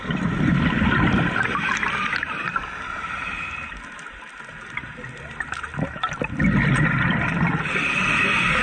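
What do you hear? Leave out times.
A scuba diver breathing underwater through a regulator. Hissing inhalations alternate with gurgling bursts of exhaled bubbles, about six breaths in all.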